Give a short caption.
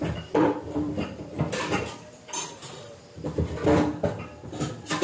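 Kitchenware clattering as pots and dishes are handled and set down, a string of knocks with short ringing.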